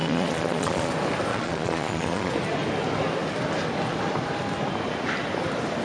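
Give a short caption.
Steady city street ambience: a low, even rumble of the surrounding city, with faint voices of passers-by and a few small clicks.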